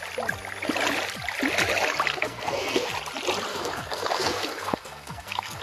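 Water splashing and sloshing as legs wade through a shallow stream: a continuous churning splash, loudest about one and a half seconds in.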